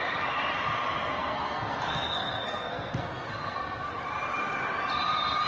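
Din of a busy indoor volleyball hall: many voices and shouts from players and spectators across several courts, with volleyballs being struck and bouncing. One sharp thud stands out a little over two and a half seconds in.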